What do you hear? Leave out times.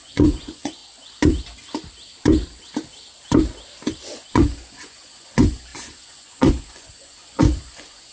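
Long wooden pestle pounding steamed rice in a carved wooden mortar.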